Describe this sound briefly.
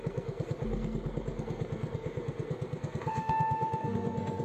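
Small outrigger fishing boat's engine running steadily, a fast, even putter.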